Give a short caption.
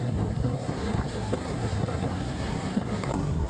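Motorboat running at speed: a steady low engine drone under the rush of wind on the microphone and water spray off the hull.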